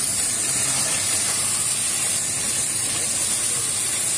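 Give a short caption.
Steam jet from a Scarpavapor No Limits shoe-cleaning machine hissing steadily at high pitch as it blasts a foam-covered shoe.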